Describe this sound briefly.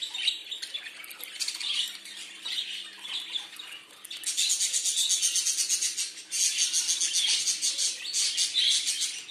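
Pet budgerigars chattering in their cage: a continuous stream of high chirps, squawks and warbling, with a few louder, dense buzzy stretches.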